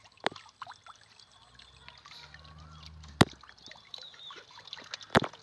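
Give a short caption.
Water trickling and dripping off a raised fishing lift net as it drains.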